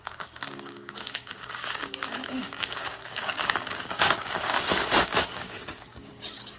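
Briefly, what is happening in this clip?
Packaging crinkling and tearing as a mailer package is opened by hand.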